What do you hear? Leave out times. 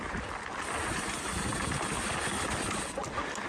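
Mountain bike rolling fast down a dirt trail: a steady rushing noise of tyres on dirt and the bike rattling over the bumps.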